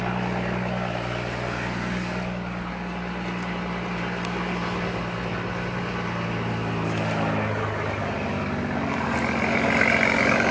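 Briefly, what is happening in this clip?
BMW sedan engine idling steadily, heard at the exhaust.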